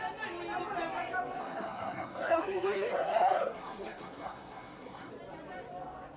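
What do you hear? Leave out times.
Many indistinct voices chattering and calling out across a football pitch.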